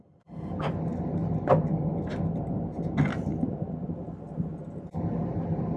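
A few light metallic clicks and scrapes of tweezers handling small silver pieces on a soldering board, over a steady background hum that comes in suddenly about half a second in.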